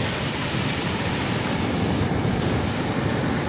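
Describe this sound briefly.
Steady rushing of a swollen, muddy river in flood, its fast water churning along a rock embankment.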